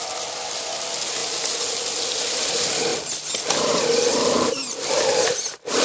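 The small electric motor and gears of an FMS Jimny RC crawler whine as it drives over dry leaves, with the leaves rustling under its tyres. From about halfway the whine wavers in pitch. Near the end it briefly drops away, then comes back louder.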